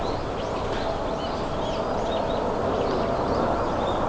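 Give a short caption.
Steady outdoor rumble of jet aircraft noise, with birds chirping and calling on and off.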